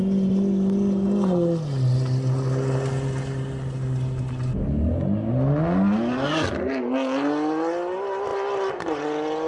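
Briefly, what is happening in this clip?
Supercar engines running and revving, their pitch climbing and falling in repeated sweeps.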